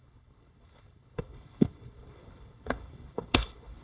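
A few sharp computer mouse clicks close together about three seconds in, the third the loudest, over faint low room noise: the button presses that re-randomize a list on a web page.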